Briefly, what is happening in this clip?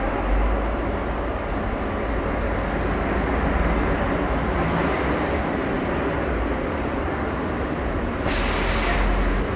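Diesel coach engines idling in a bus terminal bay: a steady low rumble.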